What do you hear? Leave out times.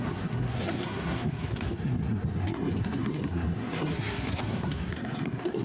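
A small engine running steadily, with scattered knocks and scrapes of metal pails of wet concrete being handled on a rebar mat during a concrete pour.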